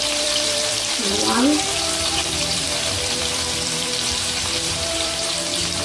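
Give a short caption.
Hot oil sizzling steadily in a wok with chilli, garlic, ginger, dark soy sauce and tomato puree.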